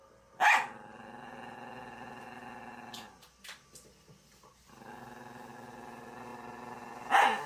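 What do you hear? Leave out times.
A small dog growling in long, steady, drawn-out grumbles, broken by sharp barks.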